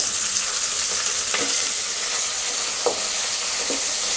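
Shallots, curry leaves and dried red chillies sizzling in hot oil in a metal kadai as a tempering, with a steady hiss. A perforated metal ladle stirs them, scraping the pan a few times.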